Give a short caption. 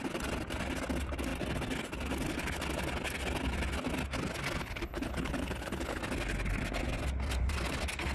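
Plastic scraper scratching flaking, peeling clear coat off a car door panel: a continuous run of quick, fine scrapes over a steady low rumble.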